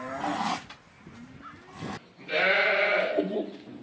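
A goat bleating loudly once, a single call about a second long, past the middle.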